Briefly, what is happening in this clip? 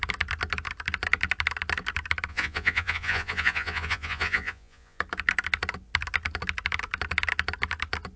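Fast continuous typing on a GammaKay LK67 plastic-case mechanical keyboard fitted with Feker Panda tactile switches.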